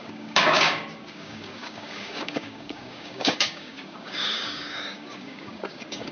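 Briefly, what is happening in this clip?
Knocks, clicks and scrapes of a metal patio chair and small things being set down on a café table as someone settles in to sit.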